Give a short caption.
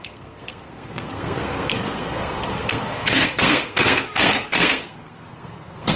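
Impact wrench hammering on a gear nut on the crankshaft side of a Bajaj Pulsar 150 engine, in short rattling bursts.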